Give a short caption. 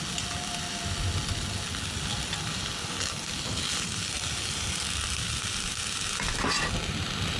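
Thin slices of beef sizzling in a hot cast iron skillet over charcoal.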